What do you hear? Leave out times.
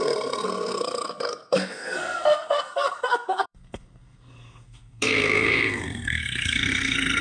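Men burping.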